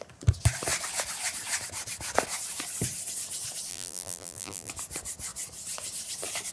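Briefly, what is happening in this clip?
Cloth wrapped around fingers rubbing the leather upper of a Berluti shoe with cleaner, scrubbing off old cream and wax in quick back-and-forth strokes.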